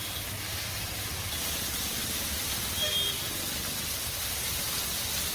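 A ring of fountain jets falls into a shallow basin, a steady hiss of splashing water that grows louder about a second in, over a low rumble of nearby road traffic.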